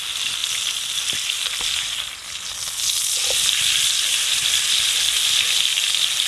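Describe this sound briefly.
Food frying in a pan.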